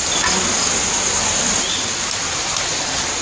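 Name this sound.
insects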